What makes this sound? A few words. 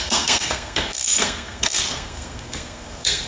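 hand tools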